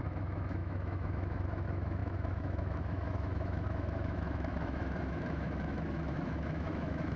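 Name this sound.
diesel locomotive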